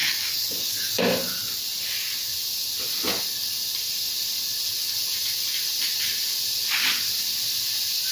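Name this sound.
stirring pan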